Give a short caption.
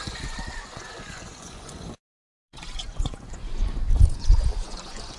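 Liquid leaf extract poured from a plastic mug into a plastic jerrycan, trickling and splashing unevenly, with the low knocks of plastic being handled.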